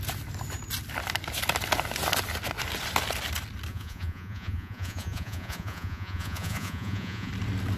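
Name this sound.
paper bag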